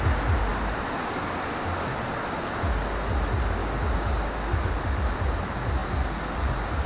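Steady rush of a rocky mountain stream, with irregular low thumps and buffeting on the microphone.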